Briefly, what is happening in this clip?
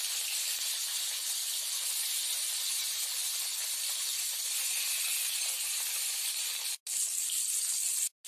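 Rohu fish steaks shallow-frying in hot mustard oil in a kadai: a steady, loud sizzle.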